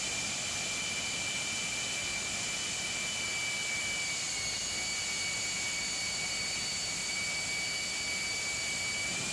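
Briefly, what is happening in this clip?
Jet engine of a jet-powered Kenworth semi truck running with a steady high whine over a roar.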